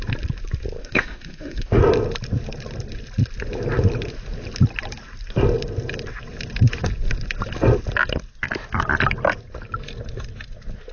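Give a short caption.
Water heard underwater through a diving camera's housing: uneven sloshing and gurgling with scattered knocks and clicks.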